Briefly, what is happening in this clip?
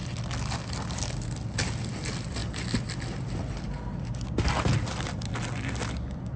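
Clear plastic bag crinkling as the plastic model kit sprues inside it are handled.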